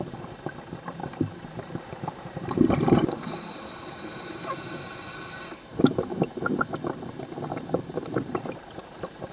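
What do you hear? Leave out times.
Scuba diver breathing underwater through a regulator: four slow breaths, each a loud rush of exhaled bubbles paired with a hissing, whistling regulator draw, with faint crackling between breaths.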